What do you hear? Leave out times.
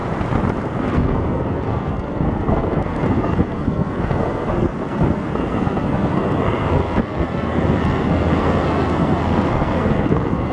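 Wind rushing over the microphone of an RC plane's onboard camera in flight, with the plane's motor and propeller showing as a faint whine that glides up and down in pitch.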